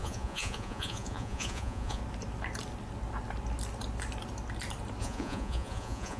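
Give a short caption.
Close-miked chewing of a mouthful of sausage pretzel, with wet mouth clicks and smacks at irregular intervals over a steady low hum.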